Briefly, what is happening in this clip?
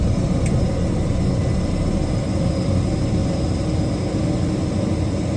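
De Havilland Canada DHC-6 Twin Otter floatplane's Pratt & Whitney PT6A turboprop engine and propeller running, heard from inside the cabin as a steady drone.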